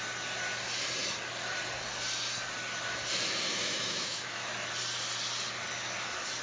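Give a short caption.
Vacuum cleaner running steadily with a high whine.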